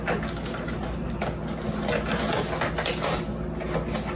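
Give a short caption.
Plastic cling film pulled from its box and handled over a metal mixing bowl.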